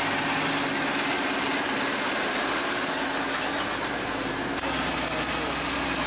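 JCB tractor driving an FAE PTO-driven tiller and mulcher at work: a steady, loud engine and rotor drone with a constant low hum. The sound changes abruptly about four and a half seconds in.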